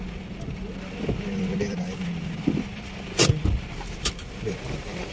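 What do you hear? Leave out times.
Small car's cabin while driving slowly: a steady low engine and road hum, with three sharp clicks or knocks.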